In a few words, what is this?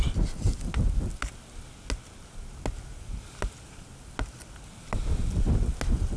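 taps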